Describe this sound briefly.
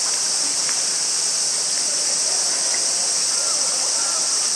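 Steady high-pitched drone of insects over a faint trickle of pool water.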